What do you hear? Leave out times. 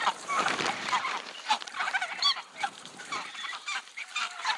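A flock of greylag geese honking and calling almost without pause while they feed, with many quick taps of bills pecking grain off the pavement.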